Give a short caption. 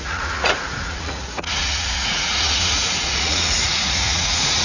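Wood-burning steam locomotive hissing steam.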